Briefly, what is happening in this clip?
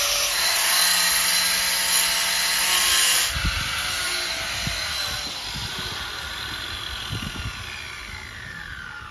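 Angle grinder dry-cutting masonry: a steady high whine with grinding noise.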